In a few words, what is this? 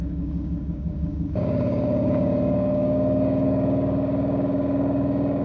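car engine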